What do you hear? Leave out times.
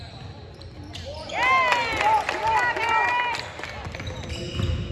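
Basketball play in a gym: sneakers squeaking on the hardwood court in several bursts of short arching chirps, with a basketball bouncing and indistinct voices in the hall.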